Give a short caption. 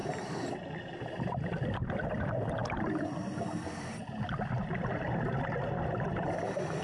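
Scuba diver breathing through a regulator, heard underwater.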